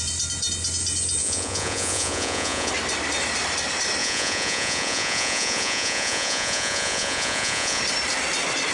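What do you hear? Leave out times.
Griswold mechanical level-crossing bells ringing in a fast, even rhythm while a diesel-hauled freight train approaches.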